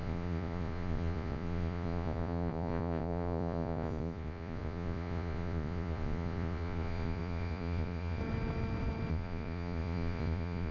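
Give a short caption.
Electric motor and 10x6 folding propeller of an FX-61 Phantom flying wing in flight, heard from onboard.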